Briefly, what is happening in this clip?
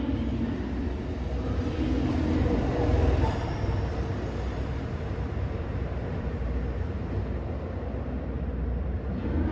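KiHa 283 series diesel express train running.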